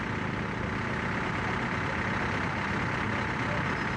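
Heavy diesel engine running steadily at low revs, a constant, even mechanical noise with no change in pitch.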